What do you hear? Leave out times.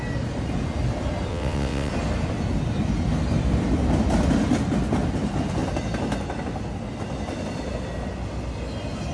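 Freight train cars rolling past close by, a steady rumble with wheels clacking over rail joints and faint high-pitched wheel squeal at times.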